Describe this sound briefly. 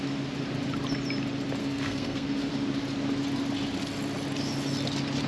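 Boat motor running steadily at idle: an even, unchanging low hum.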